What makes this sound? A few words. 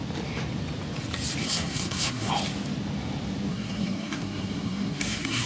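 rustling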